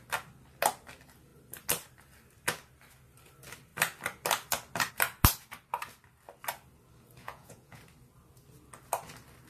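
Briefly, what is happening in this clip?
Clear-glue slime being pressed and kneaded by hand on a plastic sheet, giving irregular sharp clicks and pops.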